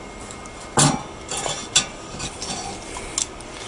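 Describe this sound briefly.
Metal clanks and clinks from the grill grate of a Big Green Egg ceramic charcoal smoker being handled.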